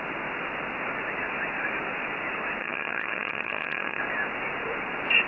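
Flex-5000 software-defined receiver's SSB audio on the 20-metre amateur band: a steady hiss of band noise with faint, indistinct signals. Near the end a loud burst of whistling, garbled tones sweeps in as the receiver is tuned across a station.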